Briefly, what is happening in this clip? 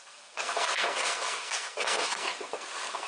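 Spoon scooping gram flour from a crinkly plastic packet into a plastic food-processor bowl: two long bursts of rustling and scraping.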